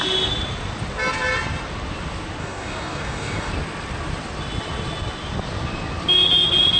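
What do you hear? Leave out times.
Busy city road traffic: a steady rumble of engines and tyres, with vehicle horns honking.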